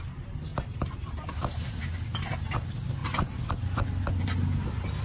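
Meat cleaver chopping grilled pork on a round wooden chopping board: about eight sharp, irregularly spaced knocks, over a steady low hum.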